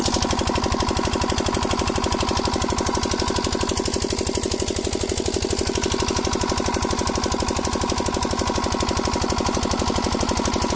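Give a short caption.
Usha single-cylinder diesel engine running steadily with a rapid, even beat, driving an irrigation water pump.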